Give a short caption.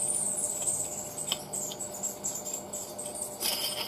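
Light metal clinks and scraping as a perforated metal spinner head and a blender motor are handled and fitted together, with scattered clicks and two longer stretches of rasping.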